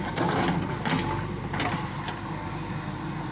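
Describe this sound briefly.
JCB 3DX backhoe loader's diesel engine running steadily with a high whine, while the backhoe bucket digs and scrapes through soil.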